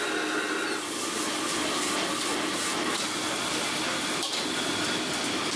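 Stir-frying in a wok on a commercial wok range: a steady, loud rushing noise from the burners and extraction hood, with the metal ladle scraping and clanking against the wok. One sharp knock stands out about four seconds in.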